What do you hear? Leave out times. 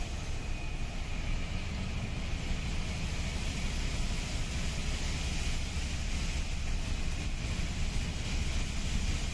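Inside an East Lancs Esteem-bodied Scania N230UB bus under way: the rear-mounted five-cylinder diesel and road noise give a steady low drone, with a loud air leak hissing constantly over it.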